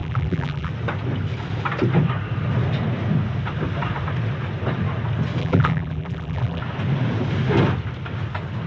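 Sea rushing along a Leopard 45 catamaran's hull, heard from inside the leeward aft cabin as a steady low rumble. Waves thud and splash against the hull repeatedly, the heaviest hits about two, five and a half, and seven and a half seconds in.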